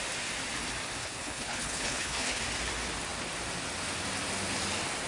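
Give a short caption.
Heavy rain pouring onto a street, with cars driving through the wet road.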